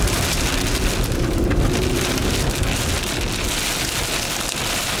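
Rain and strong rear-flank downdraft wind beating on a moving storm-chase vehicle, a dense rushing noise with a heavy low rumble and scattered sharp hits of drops. It eases slightly near the end.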